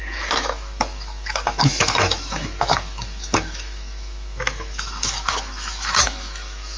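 Irregular clicks and knocks of hands handling the plastic parts of a fan heater: the fan spindle, freshly wrapped in electrical tape, and the fan wheel that goes onto it.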